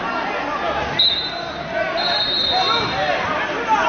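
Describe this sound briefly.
Arena crowd noise: many spectators and coaches talking and shouting over one another in a large hall, with a few short high whistle blasts from referees scattered through.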